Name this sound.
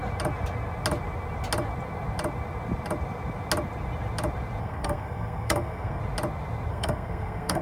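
fuel pump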